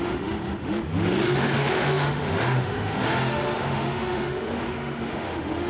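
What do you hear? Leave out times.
Monster truck engines, supercharged V8s, revving hard on the throttle, their pitch climbing and dropping back over and over as the trucks race.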